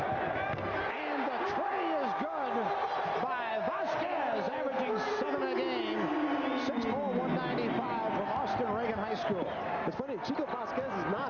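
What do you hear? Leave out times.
Live basketball court sound: a ball being dribbled on a hardwood floor, with many short sneaker squeaks from players cutting and running.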